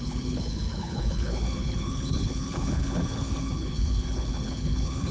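Electric fishing reel winding in a hooked chicken grunt (isaki). Its motor whine wavers in pitch as the fish pulls on the bent rod, over the low rumble of the boat's engine.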